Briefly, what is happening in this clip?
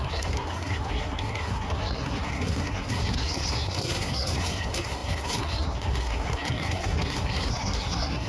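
Zwartbles ewes drinking from a puddle, with many soft clicks and slurps.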